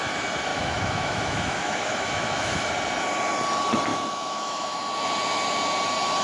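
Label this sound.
hair dryer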